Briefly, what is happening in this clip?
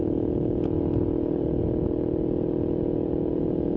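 2012 Kawasaki Ninja 250R's parallel-twin engine through a nearly straight-piped DanMoto XG-1 exhaust, accelerating hard up through about five gears, the pitch climbing through each gear and dropping at each shift.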